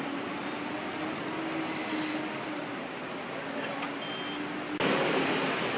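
A bus engine runs with a steady drone over a wide haze of traffic noise. About four and a half seconds in, a louder rush of noise sets in.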